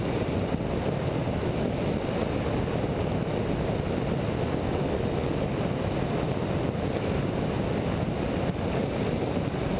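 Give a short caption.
Steady rush of wind and road noise on a camera mounted on the hood of a moving car, holding level throughout.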